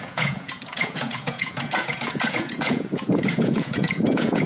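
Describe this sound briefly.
Junk percussion ensemble improvising together: sticks beating plastic buckets, PVC pipes, a cardboard box and metal tubs in a dense, busy groove.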